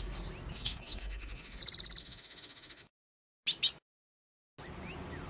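Small songbird singing loudly: a rapid run of sharp, high repeated notes, about fifteen a second for some two seconds, then a short burst and a few quick high whistled slurs near the end, separated by dead gaps.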